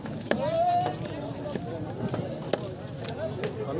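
A long knife chopping and cutting into a bubara (trevally) on a wooden chopping block: a run of irregular sharp chops, with voices in the background.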